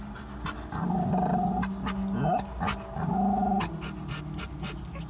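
A dog growling and grumbling in drawn-out low sounds: one long grumble about a second in, a short rising yelp in the middle, and another grumble a little later.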